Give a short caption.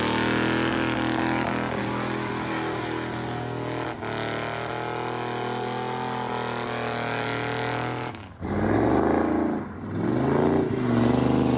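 1971 Dodge Charger's 400 cubic-inch big-block V8 revving hard during burnouts and donuts, its note climbing and falling again and again as the tyres spin on pavement, gravel and dirt.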